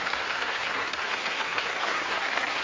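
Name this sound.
audience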